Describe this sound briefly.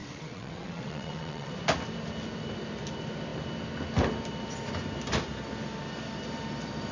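New Way rear-loader garbage truck on a Freightliner chassis, its diesel engine running steadily as it creeps along.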